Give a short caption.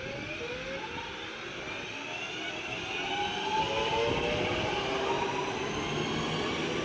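Class 323 electric multiple unit passing close by, its traction motors whining in several tones that rise steadily in pitch, over wheel and rail noise.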